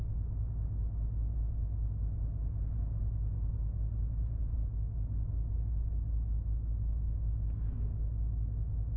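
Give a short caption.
MAN TGX 18.460 truck's 12.4-litre straight-six diesel running steadily on the move, a loud, deep drone mixed with road and tyre noise.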